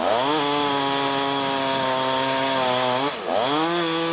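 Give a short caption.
Small engine of the cable winch hauling the main lines, running hard with its pitch bogging down several times under the pull and recovering.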